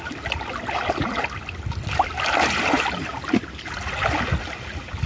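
Water in a small pond, with small irregular splashes and trickling.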